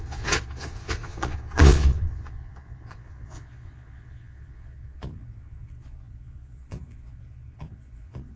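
A Kenworth T680 semi truck's cab door being handled, with a few knocks and clicks, then slammed shut about one and a half seconds in with one loud bang. A few faint ticks follow inside the closed cab.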